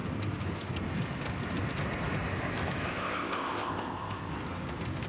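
Road and engine noise from a moving vehicle, recorded from the vehicle itself: a steady low rumble under a rushing noise, with a few faint clicks.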